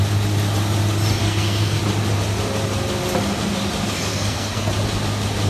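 Milking-shed machinery of a rotary milking parlour running with a steady low hum.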